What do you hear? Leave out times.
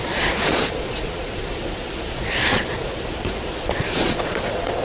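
A person sniffing several times in short breathy bursts, with a few faint sharp clicks in between.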